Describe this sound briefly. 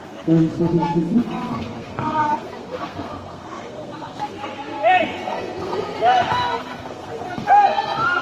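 Players and spectators calling out during a basketball game.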